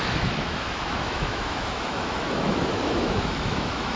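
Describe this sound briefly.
Ocean surf surging and breaking against the foot of a sea cliff, a continuous rushing wash with low rumbling swells, mixed with wind buffeting the microphone.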